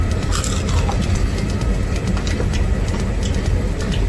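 Two people eating saucy chicken wings: chewing, lip smacks and small wet clicks as the meat is bitten and pulled apart, over a steady low rumble.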